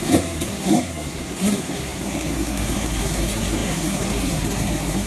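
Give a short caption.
Air-cooled Volkswagen flat-four engine running on a bench stand out of the car.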